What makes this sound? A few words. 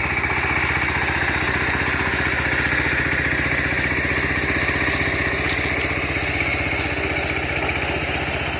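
tractor engine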